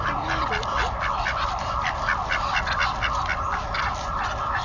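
Ducks calling in a rapid, evenly repeated series of about four calls a second, a sign of agitated birds that seem mad and want people to move away.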